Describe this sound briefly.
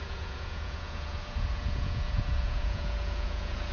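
Lexus GX 460 SUV idling steadily with a low hum.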